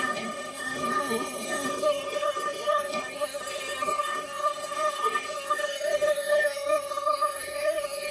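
CNC router spindle running with a steady high whine while the bit cuts a relief into wood, with a rough cutting noise under the whine. Two brief clicks come about half a second and about three seconds in.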